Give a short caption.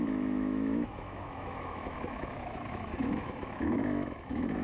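Dirt bike engine under way.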